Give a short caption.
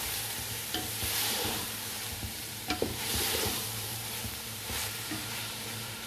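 Chicken koftas and onion-tomato masala sizzling in a metal pot while a wooden spatula stirs and scrapes through them, with a few small clicks.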